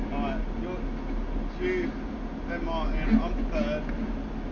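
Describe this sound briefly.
Indistinct chatter of several voices over a steady drone of go-kart engines running on the track.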